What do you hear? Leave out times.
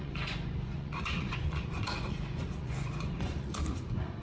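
Hands handling electrical wires at a wall junction box: a scatter of small irregular clicks and scrapes.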